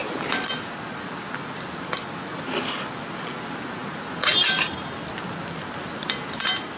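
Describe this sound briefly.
Close-miked chewing and mouth sounds of eating chocolate Oreo crumb cake with cream, with crunching of the cookie crumbs.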